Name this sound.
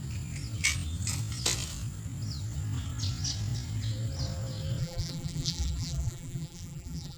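bird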